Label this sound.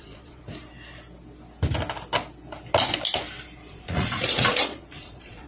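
pouring liquid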